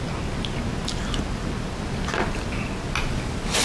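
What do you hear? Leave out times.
Eating sounds.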